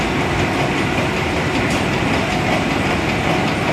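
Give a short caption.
Four-colour rotogravure printing machine running, a steady mechanical clatter with a faint continuous whine.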